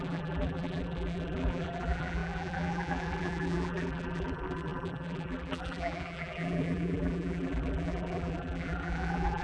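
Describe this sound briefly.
Sodi 270 cc four-stroke kart engine running hard through a lap, its pitch climbing and falling again and again as it accelerates and slows, with a few brief dips and clicks along the way.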